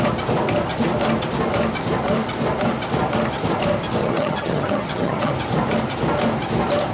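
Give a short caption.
Composite bat being rolled by hand between the rollers of a bat-rolling machine: a steady run of quick, irregular clicks and creaks.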